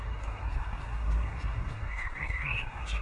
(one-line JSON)
{"title": "botanischer garten, Berlin, Germany - blackbird", "date": "2013-05-16 11:49:00", "description": "sounds of irrigation, traffic noise, blackbird, drops of water", "latitude": "52.45", "longitude": "13.31", "altitude": "46", "timezone": "Europe/Berlin"}